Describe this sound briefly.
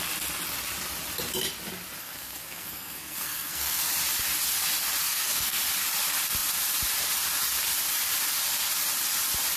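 Diced onion, pepper and tomato paste sizzling as they fry in oil in a frying pan, stirred with a wooden spatula.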